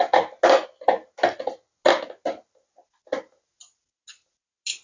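Two metal forks clicking and scraping against a plastic tub as they toss shredded boiled chicken: a quick, irregular run of clatters for the first two and a half seconds, then a few sparser taps and light ticks.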